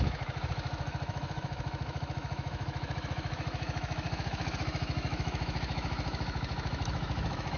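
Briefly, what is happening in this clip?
BMW G 310 GS single-cylinder engine idling steadily in neutral.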